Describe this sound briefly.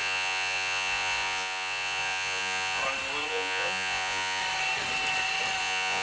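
Starter of a Corsair's Pratt & Whitney R-2800 two-row radial aircraft engine cranking it over with a steady whine on a cold start.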